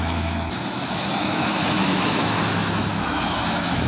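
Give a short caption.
Coach buses driving past at speed on a highway: a steady low engine drone under a loud rush of road and wind noise. The sound changes abruptly several times, the engine pitch and noise shifting from one passing bus to the next.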